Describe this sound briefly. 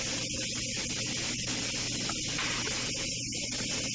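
Steady airy hiss throughout.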